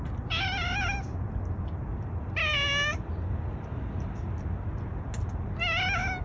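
Gray domestic cat meowing three times, each call under a second long and wavering in pitch, the middle one the loudest.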